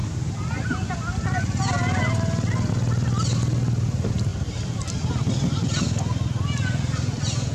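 A steady low motor-like hum throughout, with short, falling high chirps recurring every second or so above it.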